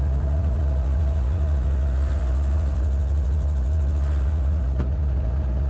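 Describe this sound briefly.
Robinson R22 helicopter's engine and rotor drive running during start-up, a steady loud drone picked up through the headset intercom.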